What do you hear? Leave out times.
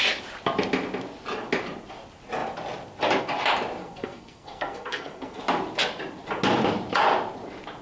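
Irregular clunks, knocks and rattles of a 1934 Ford cabriolet's steel body panels being shifted and fitted by hand.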